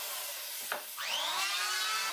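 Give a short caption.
Cordless electric hand planer cutting a chamfer along the edge of a mahogany board.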